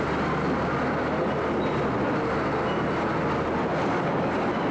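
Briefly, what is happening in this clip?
Tracked lifeboat launch tractor running steadily with the noise of its crawler tracks, towing an Oakley lifeboat on its carriage.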